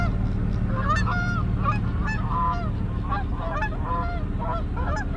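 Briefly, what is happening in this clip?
A flock of geese honking in flight, many overlapping calls throughout, over a steady low rumble.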